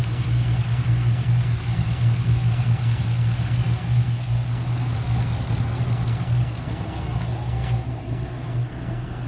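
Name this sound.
car engine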